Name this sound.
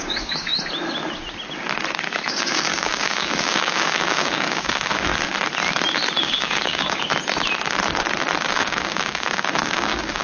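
rain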